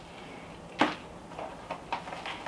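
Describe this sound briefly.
Scissors snipping through Pink Princess philodendron stems.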